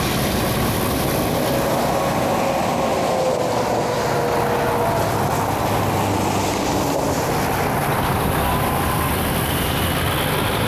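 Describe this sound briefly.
Road traffic moving over a level crossing: a semi truck's diesel engine and passing cars.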